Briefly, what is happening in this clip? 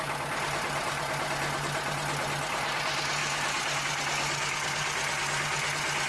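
Single-cylinder diesel engine of a mini tractor idling steadily, its fan and belt drive turning.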